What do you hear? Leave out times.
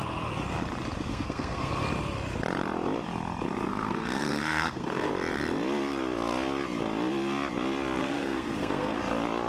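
2019 Yamaha YZ250F's single-cylinder four-stroke engine being ridden hard, its pitch rising and falling over and over with the throttle and gear changes. A few short rushes of noise break in along the way.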